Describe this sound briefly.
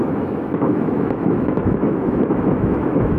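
Fireworks display.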